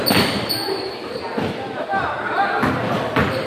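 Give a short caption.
A basketball bouncing on a hardwood gym floor, with players' and spectators' voices calling out, echoing in a large gym hall.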